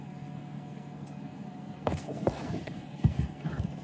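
Steady mechanical hum of another washing machine running, with a few clicks and low thumps from about two seconds in.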